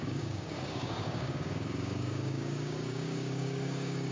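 Yamaha MT-25 parallel-twin engine being revved through a custom slip-on exhaust with an added silencing chamber ahead of the silencer. The pitch rises about one and a half seconds in, holds at roughly 2,300–2,500 rpm, and starts to drop near the end.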